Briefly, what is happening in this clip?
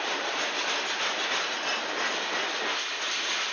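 Freight train cars (tank cars and covered hoppers) rolling past close by, wheels clattering over the rail joints with a steady rolling rumble.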